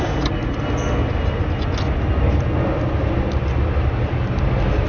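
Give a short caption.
Pin and retaining clip being fitted to a Porsche 944 clutch pedal and clutch master cylinder pushrod by hand under the dashboard. Scattered small metal clicks.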